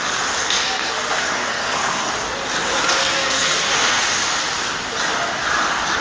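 Several ice hockey skates carving and scraping across the ice: a continuous hissing swish that swells and fades as players stride and turn.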